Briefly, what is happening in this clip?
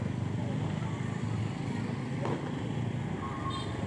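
Motorcycle engines running in slow street traffic close by: a steady, loud low rumble.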